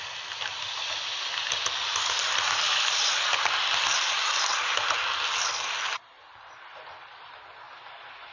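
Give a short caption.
H0-scale model train with double-deck coaches rolling along the track: a hissing rumble of wheels on the rails and the motor, growing louder as it passes close.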